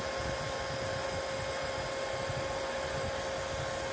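A 12 V turbo (blower) cooling fan running at full speed, a steady rush of air with a constant whine, pushing about 21 km/h of air.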